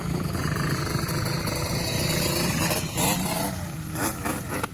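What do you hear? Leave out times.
ATV (quad) engine running steadily.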